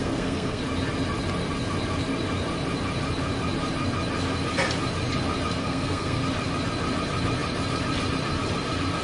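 Steady low rumble with a faint, even mechanical hum, like a running motor, and a couple of faint clicks.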